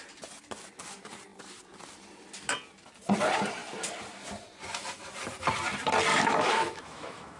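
Bread loaves being loaded into a wood-fired oven on a peel: two sharp knocks of the peel on the oven floor, then scraping as the loaf is slid off, with a second, louder spell of scraping a few seconds later.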